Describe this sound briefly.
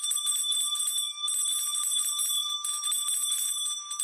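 Handbell shaken rapidly and continuously, ringing with a clear high tone.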